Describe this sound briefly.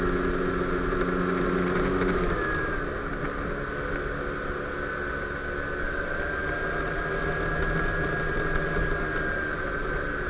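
Electric motor and propeller of a quarter-scale radio-controlled J3 Cub in flight, picked up by a camera on the airframe: a loud, steady whine and hum.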